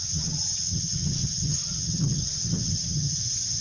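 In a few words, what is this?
insects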